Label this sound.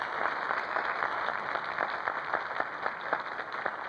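applause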